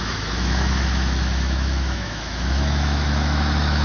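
Land Rover Discovery II's engine working under load as the vehicle crawls through a deep muddy rut, its revs dropping and picking up again twice.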